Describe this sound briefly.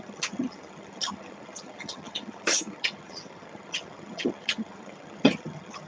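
Close-up eating sounds of muk-sabal (jelly in cold broth): irregular short clicks and smacks from chewing and slurping, and from spoons and chopsticks tapping on stainless steel bowls.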